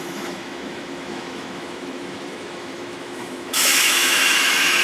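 185 series electric train standing at the platform with a steady hum from its onboard equipment; about three and a half seconds in, a loud hiss of air starts suddenly and keeps going.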